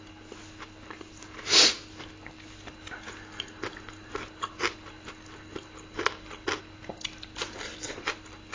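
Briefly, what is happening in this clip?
Close-up chewing of a mouthful of food eaten by hand with raw cabbage.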